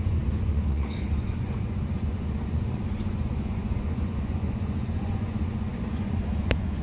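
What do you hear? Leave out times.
A large vehicle engine idles steadily with a low rumble throughout, and faint voices talk in the background.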